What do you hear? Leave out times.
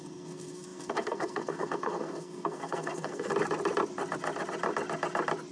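Hands and a tool working inside an opening cut in a tiled bathroom wall: irregular bursts of scraping, rattling and rapid clicking, with a couple of sharp knocks.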